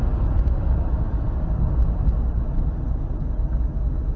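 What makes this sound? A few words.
car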